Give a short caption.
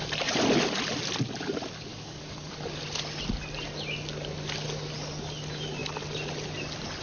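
Water splashing and trickling as mating crocodiles move in shallow water.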